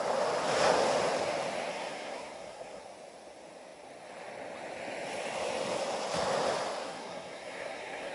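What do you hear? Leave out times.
Sea waves breaking and washing up a sandy beach.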